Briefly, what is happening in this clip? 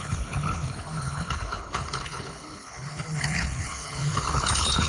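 Battery-powered Plarail toy tram (Iyo Railway Moha 50) running on plastic track, its small motor buzzing and its wheels clattering over the track.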